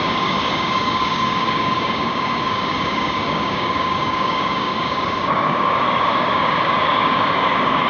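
B-52H bomber's TF33 turbofan jet engines running on the ground: a steady high whine over a rushing hiss. The whine shifts slightly higher about five and a half seconds in.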